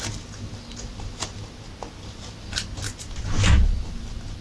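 Pet rabbit biting and chewing a raw carrot: a few short, crisp crunches spaced apart, then a louder crunch with a low thump about three and a half seconds in.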